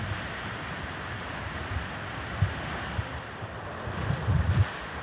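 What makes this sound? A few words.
surf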